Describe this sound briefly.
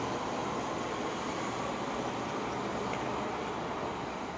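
London Underground 1992 Stock Central Line train running away from the platform after departing, its wheel and motor rumble fading steadily as it recedes.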